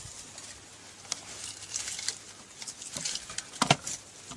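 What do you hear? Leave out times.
Wild turkey gobbling.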